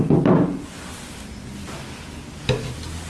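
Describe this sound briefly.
A handheld water-quality probe being set down on a tabletop.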